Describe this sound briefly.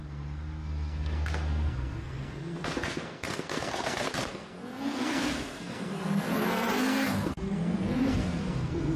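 Audi Quattro S1 rally car's turbocharged five-cylinder engine accelerating hard through the gears.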